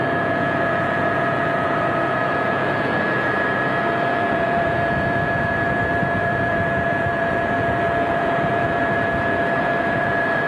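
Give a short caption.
Cabin noise inside an Aérospatiale AS350B Squirrel helicopter in flight: the Turbomeca Arriel turboshaft and rotor give a steady, loud rush with several constant high whining tones on top.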